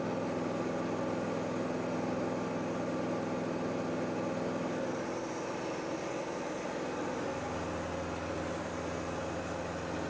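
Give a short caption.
Diamond DA20 Eclipse's four-cylinder piston engine and propeller, heard from inside the cockpit, running in a loud steady drone through the takeoff roll and climb-out.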